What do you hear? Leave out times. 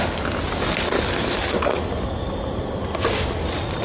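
Irregular clicks, scrapes and rustles of a trail camera and its mounting strap being handled and pressed against a tree trunk.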